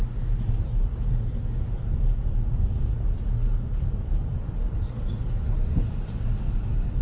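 Wind buffeting a GoPro's microphone on a moving bicycle: a steady, loud low rumble.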